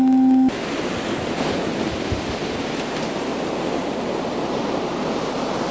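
An alto saxophone holds one steady note that cuts off abruptly about half a second in. Then comes the steady rush of ocean surf breaking on a beach.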